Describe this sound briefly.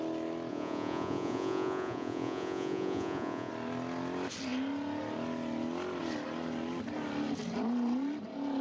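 Turbocharged LS1 V8 of a Formula Offroad buggy revving hard on a steep sand hill climb.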